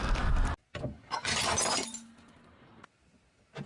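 A car tyre rolling over and crushing things on asphalt, a dense crunching and crackling that cuts off abruptly about half a second in. About one and a half seconds in, something brittle shatters under a tyre with a bright ringing clink that dies away over about a second.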